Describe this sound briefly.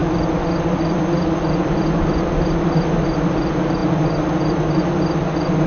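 Honey bees at a hive entrance buzzing.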